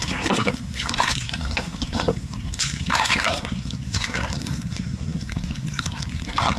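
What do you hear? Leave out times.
Rubber boots squelching and sucking through soft, wet mud, with hands digging in the mud: irregular wet slaps and splashes.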